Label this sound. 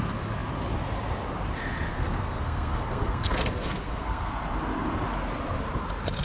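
road traffic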